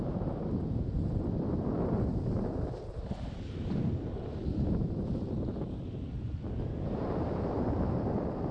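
Airflow buffeting the microphone of a camera held out from a paraglider in flight: a steady, gusting rush of wind noise that eases briefly about three seconds in.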